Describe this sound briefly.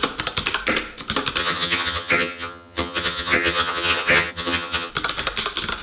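Typing on a Ducky Shine 3 TKL mechanical keyboard with tactile, non-clicky Cherry MX Brown switches: a fast, continuous patter of keystroke clacks, with brief pauses now and then.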